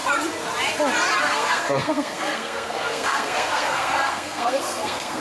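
Background chatter of several people talking at once in a busy café, with no single voice standing out.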